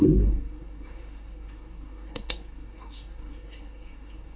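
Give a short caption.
Computer mouse clicking.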